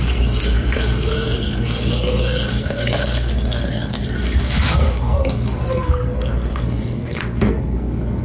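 Hot water being poured by hand into a glass jar of apples, a quiet trickle and splash of liquid with some dripping, and a few light knocks along the way.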